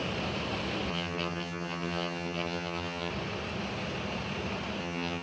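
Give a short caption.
Steady drone of a ferry's engines and ventilation on its enclosed car deck while the ship is underway, a constant low hum under dense machinery noise.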